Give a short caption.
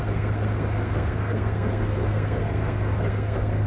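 Steady low hum at an even level, with no change in pitch or loudness.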